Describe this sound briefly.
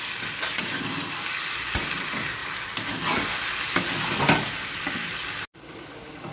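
Brinjal pieces sizzling in oil in a steel kadai while a spatula stirs and scrapes through them, with many short scraping strokes.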